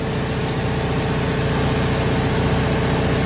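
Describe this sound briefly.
Cummins KTA38 V12 turbocharged diesel engine of a 1000 kW generator set running steadily, with a deep, even hum.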